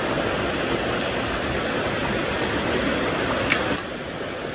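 Steady rush of a small mountain stream running over rocks and little cascades, with two light clicks shortly before the end.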